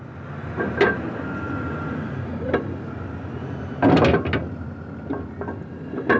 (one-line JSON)
{"title": "Nida, Lithuania - Near a Antique Water Pump", "date": "2016-07-30 17:43:00", "description": "Recordist: Raimonda Diskaitė\nDescription: Interacting with the antique water pump exhibit. Mechanical, harsh sounds. Recorded with ZOOM H2N Handy Recorder.", "latitude": "55.30", "longitude": "21.00", "altitude": "4", "timezone": "Europe/Vilnius"}